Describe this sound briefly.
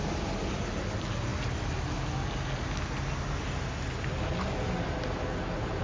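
Diesel locomotive running as it slowly approaches, hauling a passenger train: a steady low engine drone, with a few faint clicks.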